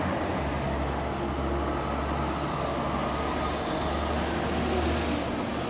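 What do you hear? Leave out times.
An SMRT city bus's engine droning low as it drives along the road below, over a steady wash of street traffic heard from high above.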